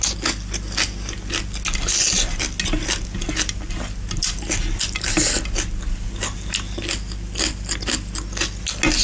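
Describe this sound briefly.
Close-up crunching and chewing of a raw green chili pepper: a few crisp bites scattered through, with wet chewing and small mouth clicks between them.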